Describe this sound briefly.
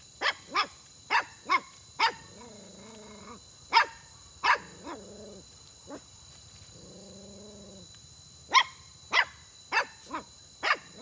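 Puppies barking in short, sharp yaps that come irregularly and often in quick clusters. Between the yaps come softer, longer whining cries that rise and fall in pitch.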